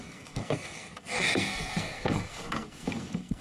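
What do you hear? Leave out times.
A hooked bass splashing at the surface beside a fishing kayak and being scooped into a landing net, with water sloshing and gear knocking against the hull in irregular bursts.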